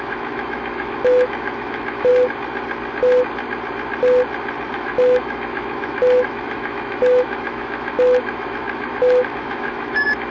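Film-leader countdown effect: a steady film-projector whir and clatter with a short beep once a second, nine beeps in all, then a brief higher blip just before it cuts off abruptly.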